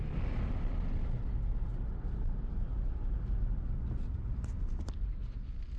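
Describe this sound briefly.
Car engine and road noise heard from inside the cabin while driving slowly.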